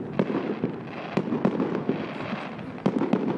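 Aerial firework shells bursting in the sky: about six sharp bangs at uneven intervals, two of them close together, over a steady background rumble.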